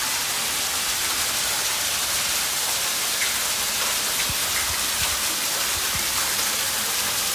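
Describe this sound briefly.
Water leaking through the closed wooden bottom gates of a deep canal lock, gushing and splashing into the channel below: a steady, even rushing hiss.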